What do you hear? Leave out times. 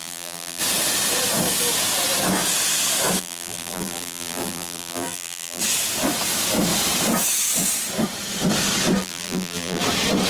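Steady running noise of a steam-hauled train heard from an open carriage window.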